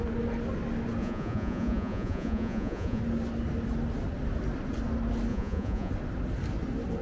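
City-street ambience: a steady low rumble with a steady mechanical hum running through it.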